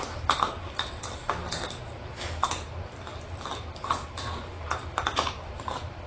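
Dog gnawing on a hard chew toy hanging on a rope, its teeth clicking and scraping against it in quick, irregular clicks.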